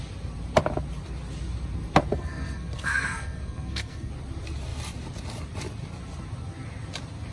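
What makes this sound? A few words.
bird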